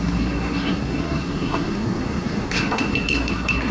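Ice cubes clinking against a glass mason jar: several light, ringing clinks near the end.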